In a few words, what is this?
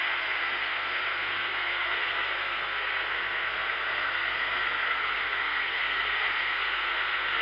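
track mowing machine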